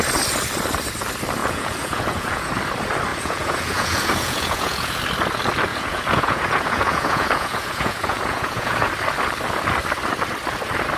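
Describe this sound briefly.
Small motorcycle engines running at cruising speed, with road and wind noise rushing over the microphone while riding.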